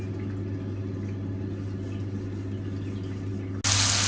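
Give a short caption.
A steady low hum with a few faint overtones runs throughout.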